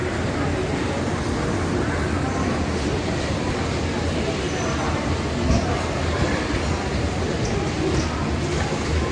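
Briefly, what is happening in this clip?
Steady din of a busy Indian railway station, with indistinct voices of people nearby.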